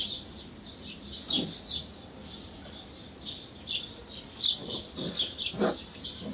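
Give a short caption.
Small birds chirping faintly, many short quick chirps over and over, with a few soft thumps.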